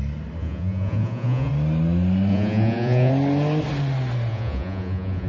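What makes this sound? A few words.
car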